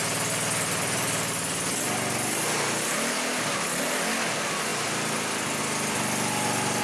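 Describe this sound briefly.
A 150cc four-stroke overhead-valve go-kart engine running at a raised throttle.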